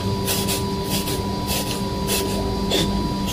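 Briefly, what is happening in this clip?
A man's quick, faint breaths during push-ups, sped up.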